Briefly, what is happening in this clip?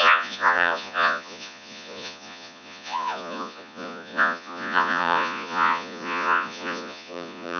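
Puppies wrestling in play.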